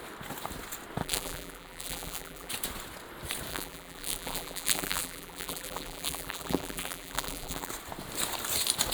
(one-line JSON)
{"title": "大竹溪, 達仁鄉台東縣 - Follow the Aboriginal Hunters", "date": "2018-04-05 22:08:00", "description": "Stream sound, Follow the Aboriginal Hunters walking along the old trail, Footsteps, goat", "latitude": "22.44", "longitude": "120.86", "altitude": "262", "timezone": "Asia/Taipei"}